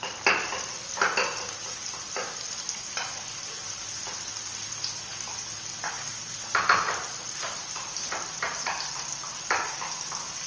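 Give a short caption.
Chopped tomatoes, chili, shallots and garlic sizzling in an aluminium wok, a steady frying hiss while they cook down until soft.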